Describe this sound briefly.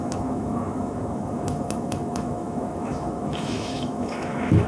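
Small clicks and ticks as a RODE VXLR minijack-to-XLR adapter is handled and turned in the fingers.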